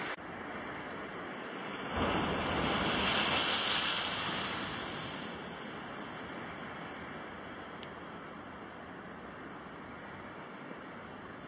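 Sea waves breaking and washing over the rocks of a stone jetty. A louder crash comes about two seconds in and fades over the next few seconds, and another wave rises near the end.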